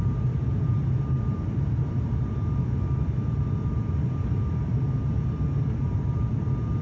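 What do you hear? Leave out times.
Cabin noise of an ATR-72 turboprop in flight on approach: a loud, steady low drone from the engines and propellers, with two steady high whining tones above it.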